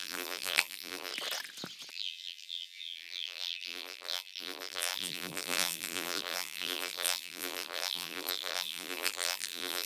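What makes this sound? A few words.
cat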